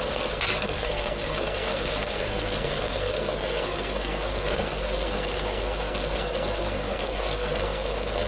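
Chicken tikka in an oily masala gravy sizzling and bubbling steadily in a pot, with one soft click under half a second in.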